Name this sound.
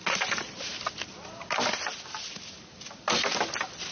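twigs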